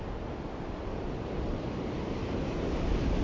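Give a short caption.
Ocean surf breaking and washing up the beach in a steady rush.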